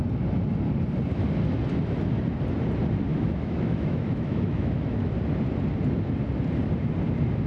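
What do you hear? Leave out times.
Steady running noise inside a Tokaido Shinkansen N700-series passenger car at speed: a continuous low rumble of the train on the track.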